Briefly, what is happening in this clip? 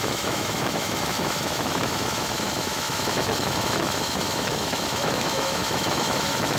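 Motorcycle running at road speed.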